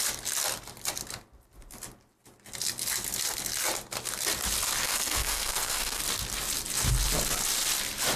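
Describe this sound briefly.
Foil trading-card pack wrappers being torn open and crinkled by hand, in several short bursts.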